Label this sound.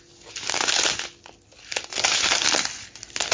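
plastic bag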